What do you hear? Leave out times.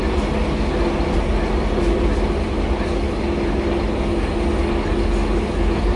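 A Scania K230UB bus heard from inside the cabin while under way: a steady low engine rumble.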